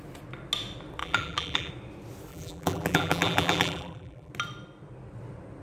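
Pair of wooden sticks clacked and tapped as improvised drumming: a few scattered sharp clacks, then a quick flurry of strikes about two and a half seconds in, and one last clack near the end.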